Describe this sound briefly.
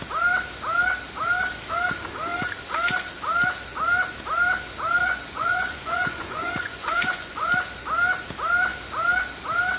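A steady, rhythmic animal call.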